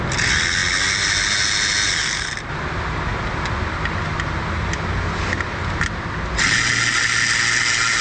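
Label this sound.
electric ratchet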